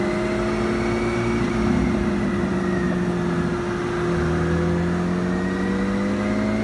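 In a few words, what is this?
motorcycle engine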